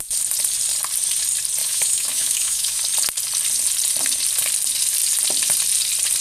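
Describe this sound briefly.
Salted fish frying in oil in an aluminium wok: a steady sizzle, with a metal spatula scraping and tapping against the pan now and then.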